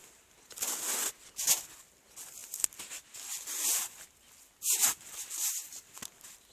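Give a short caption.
Footsteps crunching through wet, thawing snow and dry grass.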